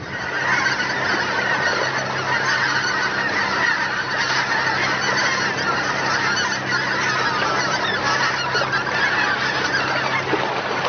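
A large flock of geese calling in flight, many honks overlapping in a continuous chorus. It swells in under half a second in and fades out just before the end, over a faint steady low hum.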